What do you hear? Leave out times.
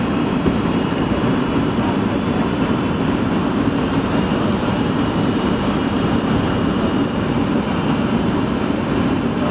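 Steady cabin noise inside a Boeing 757 descending to land: a broad rumble of engines and airflow, with faint high engine tones that drift slightly in pitch.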